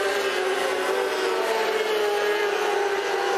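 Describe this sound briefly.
A field of mini sprint cars racing on a dirt oval.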